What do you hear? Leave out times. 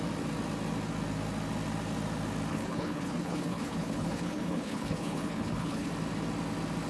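JCB 3DX backhoe loader's diesel engine running steadily while the machine works with a loaded front bucket.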